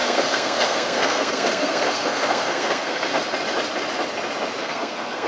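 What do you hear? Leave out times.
Enclosed autorack freight cars rolling past.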